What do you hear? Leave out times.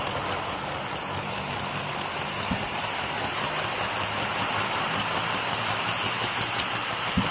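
Gauge 1 model of the BR 18 201 steam locomotive and its train running on layout track.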